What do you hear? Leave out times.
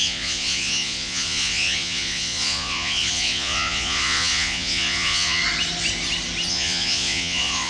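Many caged pet birds, small songbirds and parrots together, chirping and squawking all at once in a dense, continuous chatter of high calls.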